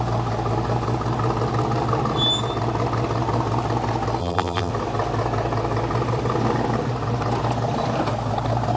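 Pickup truck's engine running steadily at low revs as the truck crawls forward over rough ground. A couple of short high squeaks come about two seconds in and again near the end.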